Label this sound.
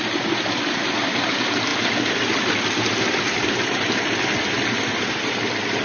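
stream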